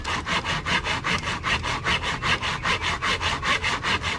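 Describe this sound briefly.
Hand saw cutting wood in fast, even strokes.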